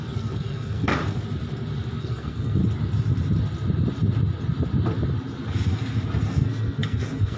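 Steady low mechanical rumble of a commercial kitchen, with a sharp metal clink about a second in and another near the end as a metal pizza tray shifts on a metal oven peel.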